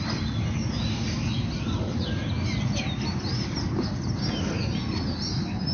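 Several birds chirping and twittering, faint, over a steady low background rumble.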